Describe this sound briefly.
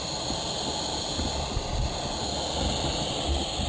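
Gas burner flame burning steadily under the hot cap of a small Stirling engine, an even rushing hiss with a low rumble beneath, heating the engine before it is started.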